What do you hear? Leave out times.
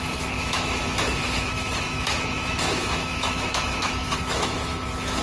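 Concrete mixer truck running with a steady drone while wet concrete is pushed through the forms.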